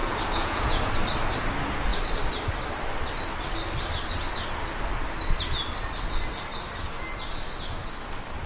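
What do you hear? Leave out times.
A flock of small birds chirping busily and without pause, over a loud, uneven low rumble.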